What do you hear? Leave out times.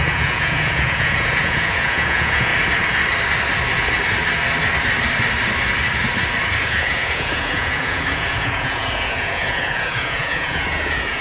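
H0-scale model train running on its track: a steady whine of the small motor and gearing with rolling wheel noise on the rails, its pitch drifting up and down now and then.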